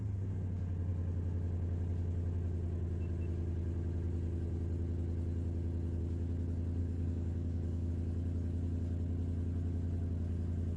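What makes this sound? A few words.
truck exhaust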